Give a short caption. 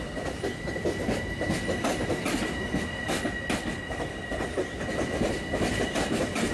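Long Island Rail Road M7 electric multiple-unit train rolling past the platform, its wheels clicking irregularly over the rail joints over a steady rumble.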